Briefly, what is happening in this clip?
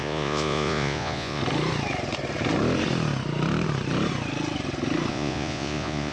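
Honda XR100's small single-cylinder four-stroke engine working hard as the dirt bike is ridden through snow.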